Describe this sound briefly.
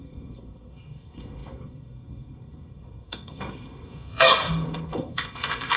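Irregular clicks, taps and knocks of hands working wires and a tool at a boiler's switching relay.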